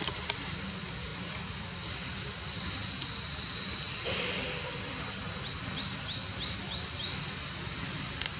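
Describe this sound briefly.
Steady high, shrill drone of an insect chorus.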